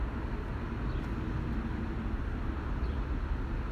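Steady low rumble of the BMW Z4 sDrive35i's twin-turbo inline-six idling, heard from inside the cabin.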